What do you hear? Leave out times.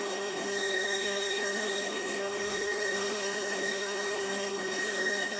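Table saw running steadily with a constant whine and no change under load, with a few light knocks of wooden stock being handled on its crosscut sled.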